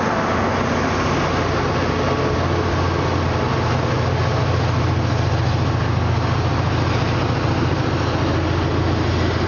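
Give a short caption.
MBTA commuter rail train moving past the platform.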